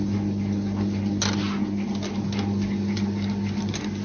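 Steady low mechanical hum, with a faint knock about one and a half seconds in.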